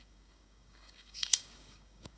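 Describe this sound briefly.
A few light clicks and clatters of plastic lipstick tubes being handled and knocked together while rummaging in a wicker basket of lipsticks.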